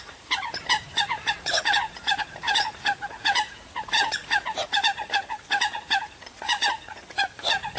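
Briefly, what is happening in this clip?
Waterhens calling.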